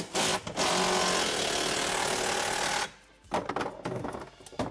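Cordless impact driver with a 13 mm socket hammering out a seat mounting bolt: a short burst, then a run of about two seconds that stops abruptly. A few light clicks and knocks follow.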